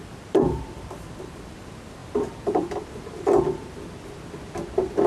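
Knocks and bumps of a foam-core composite floor panel being handled and set into a fibreglass boat hull: one sharp knock about half a second in, then a run of smaller knocks, some with a short ring.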